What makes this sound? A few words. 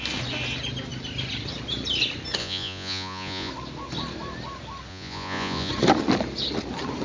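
birds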